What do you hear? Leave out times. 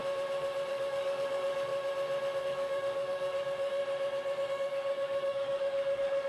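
Metal lathe taking a roughing cut along a large steel shaft, the tool peeling off a continuous chip. A steady high whine with several overtones holds the same pitch the whole time.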